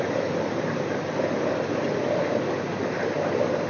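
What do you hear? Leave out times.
Steady rushing of water moving through a reef aquarium's circulation, with no distinct events.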